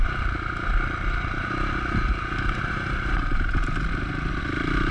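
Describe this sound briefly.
Honda CRF250X's single-cylinder four-stroke engine heard from the handlebar, the throttle repeatedly opening and closing so the engine note rises and falls, with the bike clattering over rough ground and brush scraping past. A few sharp knocks.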